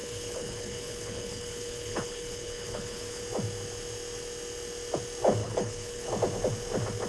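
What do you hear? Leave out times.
Steady electrical hum under scattered light clicks and ticks from an ice-fishing rod and reel being worked as a hooked fish is brought up the hole.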